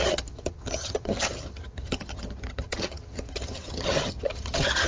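A cardboard shipping box being opened by hand: packing tape tearing and cardboard and paper rustling in short, irregular strokes.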